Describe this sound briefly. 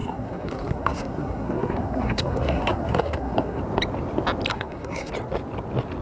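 A person chewing sliced raw skate and kimchi close to the microphone: many short, wet clicks and crunches.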